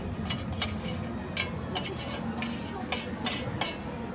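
Metal kebab tongs and a steel scraper-spatula clicking and clinking against each other and the food in a quick, irregular series of about ten sharp taps, while chopped chicken is spread onto a tortilla.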